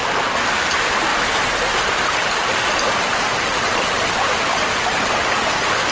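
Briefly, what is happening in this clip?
A shallow creek running steadily over gravel and rocks, a continuous even rush of water with no distinct splashes.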